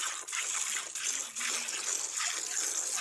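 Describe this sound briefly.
Milk squirting into a steel pail as a cow is milked by hand: a hissing spray that pulses with each pull on the teats.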